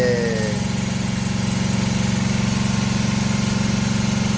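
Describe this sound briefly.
Boat's inboard engine idling steadily with an even low hum.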